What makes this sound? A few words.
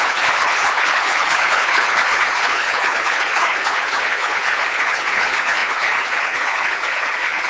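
applause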